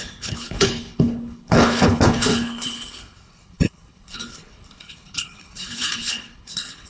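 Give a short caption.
Metal clinking and rattling as a wrench works at the tight set screw on the fan blade hub of a garage heater's blower motor.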